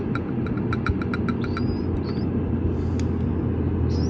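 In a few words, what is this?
killdeer chick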